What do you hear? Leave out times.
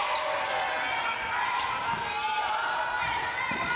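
Children's voices shouting and calling continuously in a reverberant gymnasium during a dodgeball game, with a rubber ball thudding on the wooden floor.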